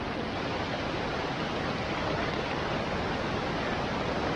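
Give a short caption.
Shallow, rocky river rushing over boulders and small rapids: a steady rush of flowing water.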